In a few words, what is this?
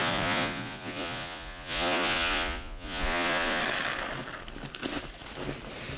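sponge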